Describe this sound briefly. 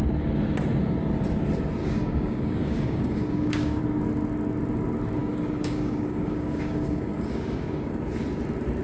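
Steady low hum and rumble of room noise carrying one constant droning tone.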